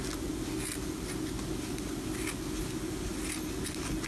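A few faint, irregularly spaced snips of small scissors cutting into a bundle of acrylic yarn to trim a pom-pom, over a low steady room hum. The small scissors are struggling to cut through the yarn.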